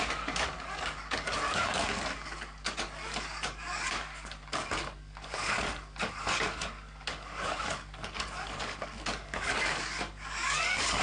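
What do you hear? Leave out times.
New Bright Ram RC monster truck's battery-powered motor whirring as it drives back and forth over a patch of loose plastic bottle caps, with irregular clattering and clicking throughout as the caps are knocked about under its tyres.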